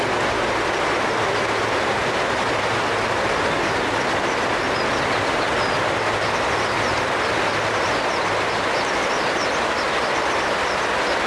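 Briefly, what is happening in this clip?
Boeing 767-300 jet engines running at idle thrust as the airliner taxis: a steady rushing noise with a low hum beneath it.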